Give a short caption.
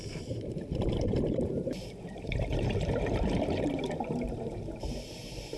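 Scuba diver breathing through a regulator underwater.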